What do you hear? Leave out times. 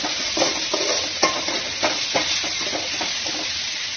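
Sliced onions, tomato and green chillies sizzling in oil in a metal kadai while a perforated metal ladle scrapes and clinks against the pan in quick stirring strokes.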